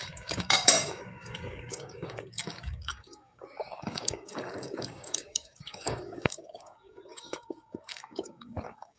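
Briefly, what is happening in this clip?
Close-miked chewing of a mouthful of rice, with many small sharp mouth clicks, and now and then soft squelches of fingers mixing rice with a mashed side dish on a steel plate.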